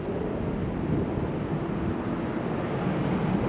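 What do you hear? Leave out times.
Jet engines of a Boeing 737 airliner climbing away on a go-around, a steady, loud rumbling roar with wind on the microphone.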